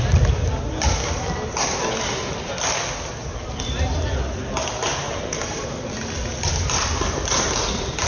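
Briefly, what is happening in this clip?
Badminton play in a large sports hall: repeated short, sharp racket hits on shuttlecocks and thudding footfalls on the court floor, with voices in the background.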